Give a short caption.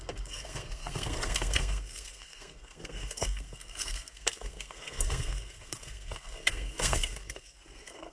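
Dirt bike rolling slowly over loose rock, stones clattering and knocking under the tyres, with low rumbling thumps coming and going.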